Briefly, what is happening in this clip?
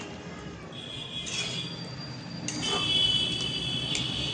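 Metal spatula scraping and knocking against a metal kadai while stirring boiled potato pieces in their cooking liquid.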